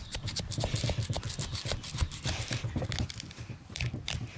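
Knife cutting and scraping through a yellowfin tuna's skin and flesh on a plastic table: a run of small scrapes and clicks, with a few sharper knocks about three seconds in and near the end.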